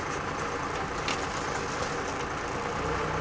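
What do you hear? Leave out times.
Torpedo TD 55 tractor's air-cooled diesel engine running steadily as the four-wheel-drive tractor pushes through deep wet snow.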